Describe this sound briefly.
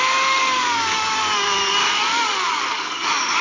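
Makita chainsaw ripping lengthwise through a green cherry log.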